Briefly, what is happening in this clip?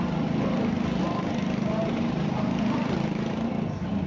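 Motorcycle engine running hard and steadily as a rider circles the wooden wall of a wall-of-death drum.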